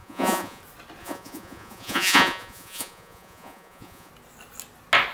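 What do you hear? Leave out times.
Objects being handled out of sight.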